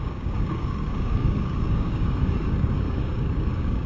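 Honda XRE 190's single-cylinder four-stroke engine running at a steady cruising speed on a dirt road, under a steady rumble of wind and tyre noise.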